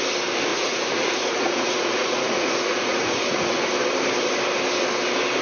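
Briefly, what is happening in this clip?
Vacuum cleaner running steadily: a constant rush of air through its hose with a faint even hum.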